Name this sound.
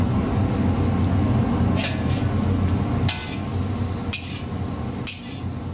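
wok stirring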